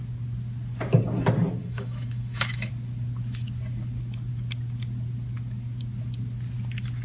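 Hands handling an iPod Touch on a countertop: a brief rustle about half a second in, then a sharp click and a few lighter clicks, over a steady low hum.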